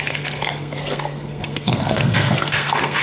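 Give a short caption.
Pit bull chewing and tearing at a raw whole chicken held out by hand.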